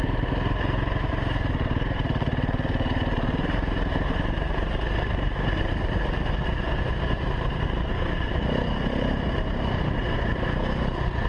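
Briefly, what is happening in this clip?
KTM 350 EXC single-cylinder four-stroke enduro motorcycle engine running continuously, its revs rising and falling with the throttle.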